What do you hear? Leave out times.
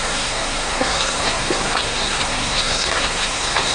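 Elephant herd drinking at a waterhole: faint splashes and water sloshing from trunks.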